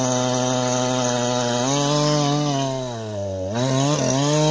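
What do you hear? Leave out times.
Poulan Pro PR5020 chainsaw's two-stroke engine running under load as it cuts through a log, its pitch repeatedly dipping and recovering as the chain bites into the wood.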